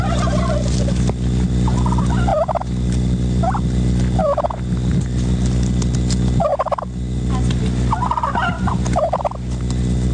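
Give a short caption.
Turkeys gobbling, about seven short warbling gobbles spread through the clip, over a steady low drone.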